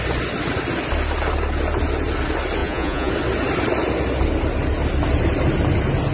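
Steady rushing noise of a large wildfire burning in the wind, with wind buffeting the microphone.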